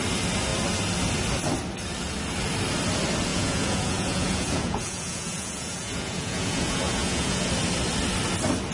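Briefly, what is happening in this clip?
TRUMPF laser cutting machine cutting sheet metal.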